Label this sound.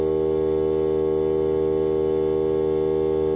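air compressor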